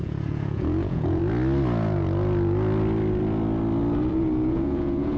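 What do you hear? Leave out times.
Apollo Z20 pit bike's single-cylinder engine being ridden hard, its pitch rising and falling with the throttle.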